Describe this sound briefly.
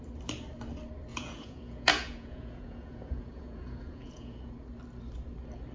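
Metal knife and fork clinking and scraping on a china plate while cutting French toast: a scatter of sharp clinks.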